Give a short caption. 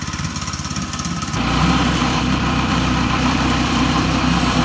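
Small gasoline engine of a Woodland Mills HM122 portable bandsaw mill running steadily.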